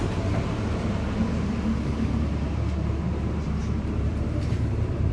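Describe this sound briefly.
Diesel railcar's engine idling with a steady low hum, heard inside the standing passenger compartment.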